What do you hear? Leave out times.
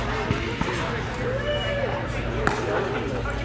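Pickleball play: irregular sharp pops of paddles hitting the plastic ball, and the ball bouncing on the court, from several courts at once, over steady background chatter.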